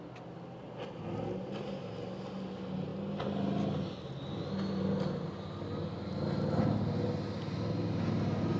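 MTI high-performance powerboat running at speed, its engines droning loudly over the rush of wind and spray. A thin high whine joins about four seconds in, and the engine note swells louder toward the end.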